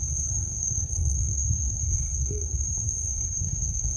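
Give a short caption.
Open-air farm ambience: a steady low wind rumble on the microphone under a constant high-pitched whine.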